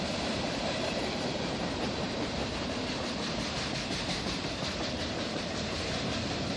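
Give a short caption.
Freight cars of a passing freight train rolling by close up, a steady loud rumble and clatter of steel wheels on the rails.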